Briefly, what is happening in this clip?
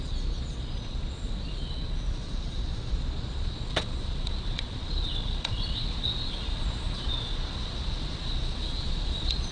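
Carrion crow pecking at seeds in a feeding tray.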